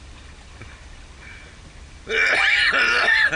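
A man laughing hoarsely, one short burst of a few breaths about two seconds in.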